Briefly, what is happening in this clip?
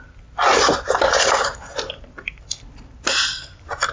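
Plastic headlight housing and wiring-harness connectors being worked with a flathead screwdriver and by hand: scattered sharp clicks as the connector tabs are pried.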